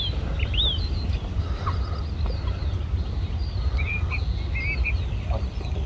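Small birds chirping, short quick whistled calls scattered throughout, over a steady low background rumble.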